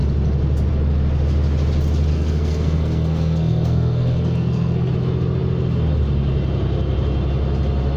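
Inside a 2019 New Flyer XD40 diesel city bus under way: a steady low drone of the engine with road noise. The engine note shifts about six seconds in.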